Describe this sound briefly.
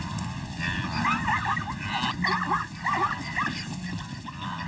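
Wild animal calls.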